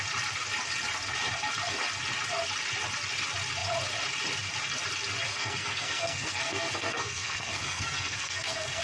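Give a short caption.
Tilapia deep-frying in hot oil in a lidded wok: a steady sizzle with a couple of sharp pops of spattering oil.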